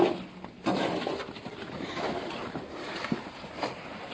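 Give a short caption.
Several snow shovels and plastic scoops scraping and digging into wet, heavy snow in irregular strokes.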